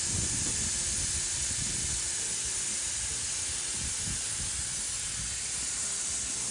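Compressed air hissing steadily out of a dump truck's air brake tank through its drain valve, opened by pulling the lanyard; the tank is being blown down to purge water from the air brake system.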